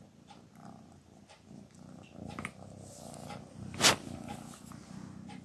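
Black cat purring close to the microphone, a faint steady low purr. Faint ticks come about once a second, and a sharp click sounds about four seconds in.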